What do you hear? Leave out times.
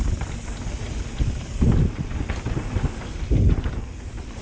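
Mountain bike descending a dirt trail at speed: tyres rolling over the dirt and the bike rattling, with wind rushing over the microphone.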